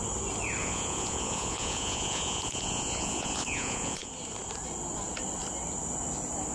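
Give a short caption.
Steady high-pitched drone of insects in tropical forest.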